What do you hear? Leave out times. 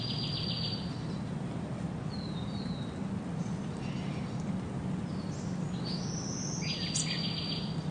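Birds chirping.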